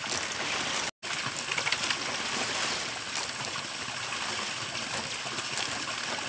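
Steady rushing of running water, like a stream, with a few light knocks of dried corn cobs being set down on bamboo slats. The sound breaks off for an instant just over half a second in.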